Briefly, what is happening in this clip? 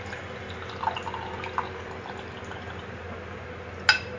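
Green tea poured from a glass jar through a small metal strainer into a mug, a faint liquid trickle.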